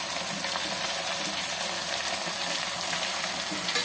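Raw chicken pieces sizzling in hot mustard oil in an aluminium pot on a gas stove: a steady frying hiss with faint crackles, as the chicken starts to sear.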